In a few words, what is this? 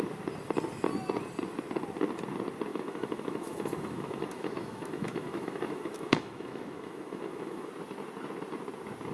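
fireworks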